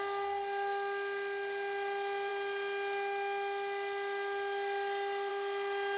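CNC router spindle fitted with a 90-degree V-bit, spinning up to speed with a steady, even-pitched hum and no cutting noise.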